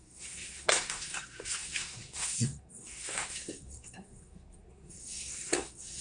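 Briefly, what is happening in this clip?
Paper pages of a textbook being turned and leafed through: a series of brief rustles and swishes, with a few sharp taps.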